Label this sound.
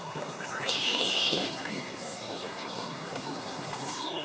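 bird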